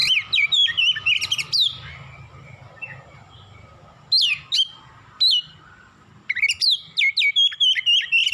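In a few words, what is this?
magpie-robin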